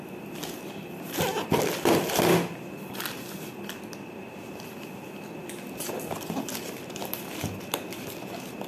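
Plastic packaging and a cardboard box being handled: crinkling and rustling, loudest in a short cluster of crackles about one and a half seconds in, with a few lighter rustles later.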